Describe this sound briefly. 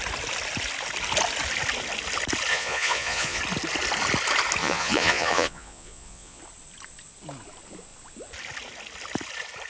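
Sea kayak paddling on calm water: paddle blades dipping and dripping, water slipping along the hull. The sound is faint and changes abruptly several times.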